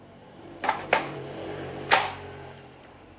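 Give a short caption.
Makita 14V cordless circular saw with a brushed motor: a few handling clicks.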